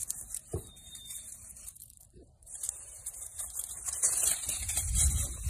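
Rustling and light crunching of feet moving through grass and dry fallen leaves, with a low rumble on the microphone that grows louder in the second half.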